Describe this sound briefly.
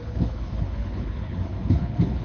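Docklands Light Railway train pulling out along the platform.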